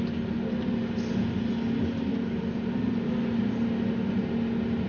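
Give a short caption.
Volvo excavator's diesel engine and hydraulics running steadily, heard inside the cab, while the grapple rake works a pile of brush.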